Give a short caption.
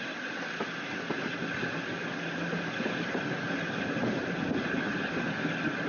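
Railway carriage rolling along the track, heard from an open window: a steady din of wheels on rail with a constant high-pitched whine.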